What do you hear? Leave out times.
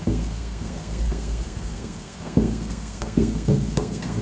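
Marker writing on a whiteboard: a string of faint, short strokes as words are written out.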